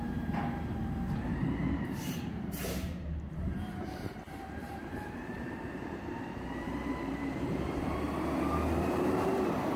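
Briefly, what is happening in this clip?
McNeilus front-loader garbage truck on a Peterbilt chassis running, with its automated cart arm whining up and down as it lifts and empties a wheeled cart.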